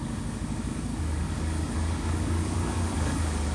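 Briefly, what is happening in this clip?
ATV engine running steadily while riding, its pitch stepping up and down a few times with the throttle, over a constant rush of wind and tyre noise.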